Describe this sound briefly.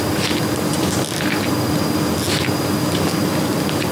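Footsteps of six-inch clear-platform high heels walking on carpet: faint, irregular soft taps and clicks.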